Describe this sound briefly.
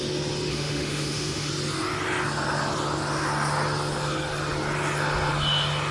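Steady low machine hum of a running motor, holding several even tones.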